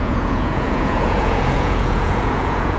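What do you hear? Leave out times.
A few footsteps.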